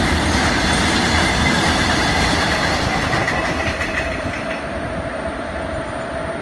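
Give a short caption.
Freight train of tank wagons rolling past on the rails.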